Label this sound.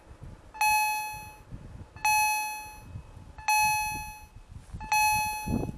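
crossing bell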